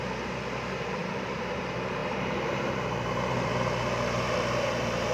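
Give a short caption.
JCB backhoe loader's diesel engine running under load as the machine pushes and lifts soil with its front bucket. The engine note rises and falls as it works.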